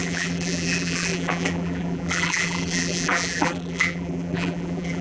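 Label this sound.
clinking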